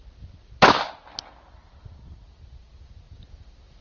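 A single shot from a Glock 42 pistol in .380 ACP about half a second in, with a short ringing tail. A small sharp tick follows half a second later.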